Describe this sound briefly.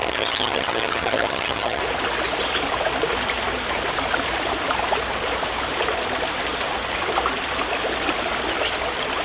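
A steady rushing, trickling noise like running water, with many small faint ticks.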